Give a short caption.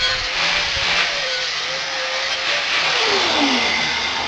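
Handheld electric power tool working on steel in three runs.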